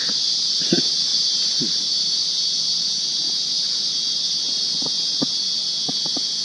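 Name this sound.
insects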